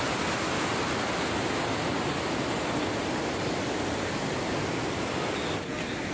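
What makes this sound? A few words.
waterfall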